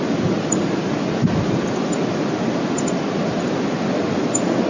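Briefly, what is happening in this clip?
Steady rush of flowing river water.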